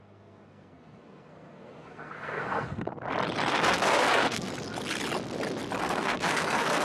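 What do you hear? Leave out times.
A car's low engine hum.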